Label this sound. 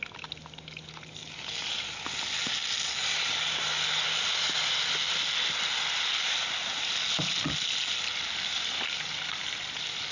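frying food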